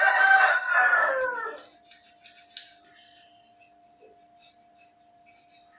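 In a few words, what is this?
rooster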